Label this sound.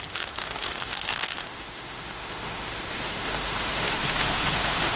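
frying food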